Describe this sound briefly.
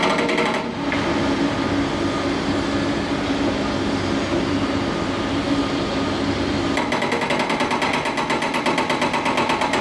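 A hydraulic hammer (breaker) on a Cat 330DL excavator pounding rock in rapid, even blows.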